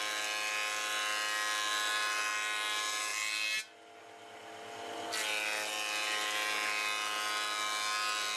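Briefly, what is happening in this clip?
Circular saw of a combination woodworking machine ripping wooden boards, with a pitched whine.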